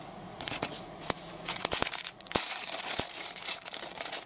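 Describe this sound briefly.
Plastic parts bags and a cardboard box being handled: crinkling and rustling with scattered small clicks.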